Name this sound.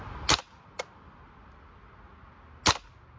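airsoft gun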